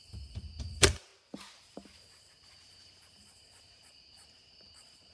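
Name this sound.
crossbow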